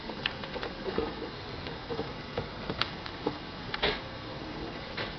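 Plastic Lego bricks of a puzzle box clicking and tapping as fingers push and slide its parts: faint, irregular clicks, the loudest about four seconds in.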